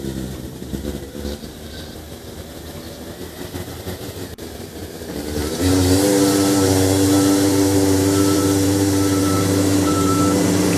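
Compact track loader's engine and high-flow hydraulics driving a snowblower attachment, running at a lower speed at first, then about five seconds in revving up with a short rise in pitch to a louder, steady whine. A faint repeated beep sounds near the end.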